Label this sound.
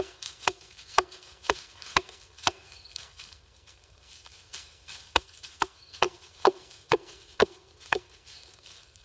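axe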